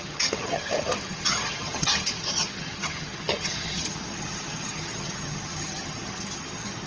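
A slotted spoon scraping and clacking against a pan as whole masoor dal fried dry in its masala is stirred, over a steady sizzle. The clatter stops about three and a half seconds in, and the frying sizzle carries on alone.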